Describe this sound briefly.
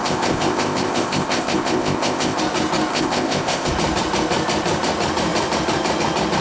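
CNY E960 computerised embroidery machine stitching a design: the needle runs steadily with a rapid, even clatter as the hoop is driven under it.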